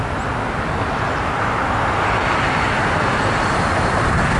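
Road traffic: a car's tyre noise slowly growing louder as it approaches, over a low rumble of wind on the microphone.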